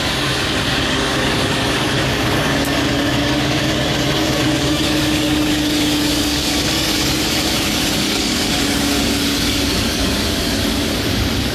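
Steady aircraft turbine noise: an even rush with a constant droning hum underneath. A single short knock comes near the end.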